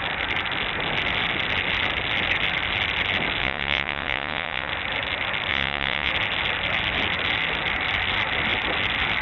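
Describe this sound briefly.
Steady wind noise on a camera microphone mounted on a road bike moving at race speed, mixed with road noise.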